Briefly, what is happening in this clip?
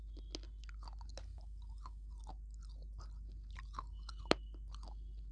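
Close-miked chewing of a hard, crunchy food: irregular sharp crunches come in clusters, with quieter mouth-chewing between them.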